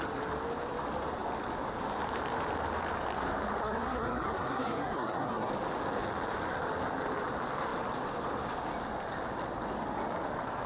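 Steady riding noise from an electric scooter rolling over paving stones, a continuous rumble of tyres and wind picked up by an action camera mounted on the scooter.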